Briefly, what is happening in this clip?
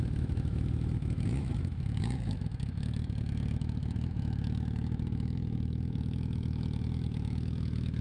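Engines of show vehicles, a late-model Ford Mustang among them, rumbling steadily as they roll past at low speed.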